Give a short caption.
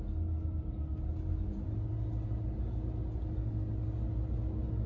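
Inside a Volvo B7RLE bus under way: the steady low rumble of its rear-mounted six-cylinder diesel and the road.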